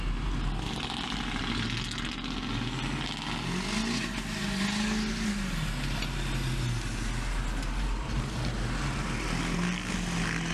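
Lifted diesel pickup truck's engine revving up and down as it spins donuts on grass: the pitch climbs about three and a half seconds in, holds, falls back, and rises again near the end, over a steady low rumble.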